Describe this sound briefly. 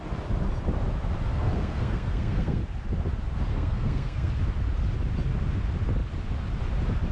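Wind buffeting the microphone over water rushing and splashing along the hull of a sailboat under way through choppy water, a loud, steady noise.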